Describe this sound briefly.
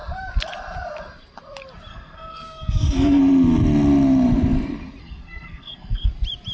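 A rooster crowing.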